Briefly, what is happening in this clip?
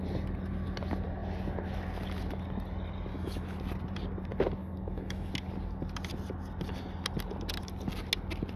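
Footsteps crunching in snow, with scattered scrapes and clicks, over a steady low engine hum.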